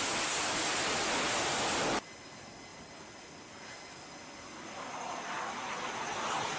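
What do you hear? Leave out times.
F/A-18 fighter's twin jet engines growing to a loud, steady blast as the jet comes aboard the carrier deck, with a high whine early on that slides and fades.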